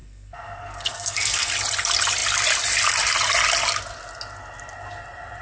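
Water pouring into a stainless steel saucepan for about three seconds, then stopping abruptly.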